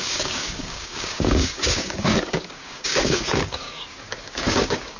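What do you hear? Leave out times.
Irregular knocks and thumps, with stretches of rustling, crackling noise in between.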